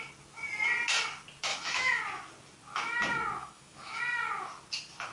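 A series of about six short meows, about a second apart, each rising then falling in pitch.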